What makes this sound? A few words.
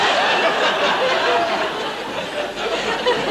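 audience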